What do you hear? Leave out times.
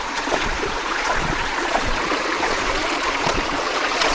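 Mountain stream running.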